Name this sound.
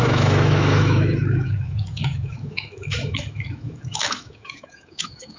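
eating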